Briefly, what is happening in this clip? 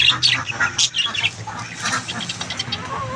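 Chickens clucking and small cage birds chirping, with a few sharp clicks.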